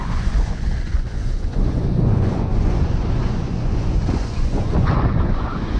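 Wind buffeting the action camera's microphone during a fast ski descent, a continuous low rumble, with the hiss and scrape of skis sliding over the snow.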